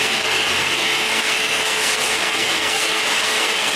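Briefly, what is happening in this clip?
Paintbrush strokes rubbing faintly on canvas over a steady hiss with a low hum.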